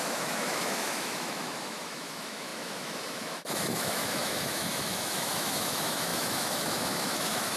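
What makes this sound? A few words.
ocean surf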